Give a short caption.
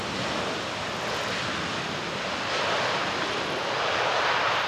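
Jet airliner landing: a low engine rumble with a faint falling whine.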